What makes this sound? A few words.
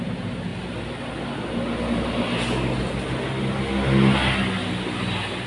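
vehicle engine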